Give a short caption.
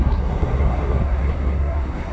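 HST Class 43 diesel power car approaching at speed, a steady low rumble throughout, with birds chirping.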